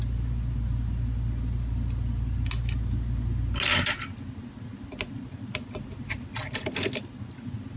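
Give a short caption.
Scattered small clicks, taps and rattles of hand work on a smartphone's opened insides: a precision screwdriver, tiny screws and the internal parts being handled, with a few louder sharp clicks.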